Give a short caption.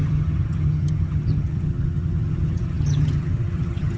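Steady low outdoor rumble with a few faint, short, high chirps from small birds.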